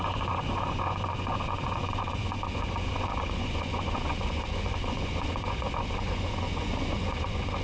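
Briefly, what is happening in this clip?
A Volvo Penta sterndrive engine running on an SX duoprop outdrive in the water, with exhaust water splashing and spraying around the drive.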